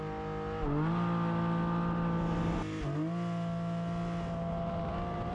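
Porsche Cayman GTS 4.0's naturally aspirated 4.0-litre flat-six at full throttle in a launch-control start. The engine note dips briefly at two quick PDK upshifts, about a second in and about three seconds in.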